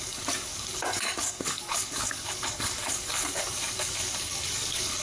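Light clicks and knocks of a spoon and floury fingers against stainless-steel bowls as battered tofu balls are rolled in flour, over a faint steady hiss. The knocks are clustered in the middle and thin out near the end.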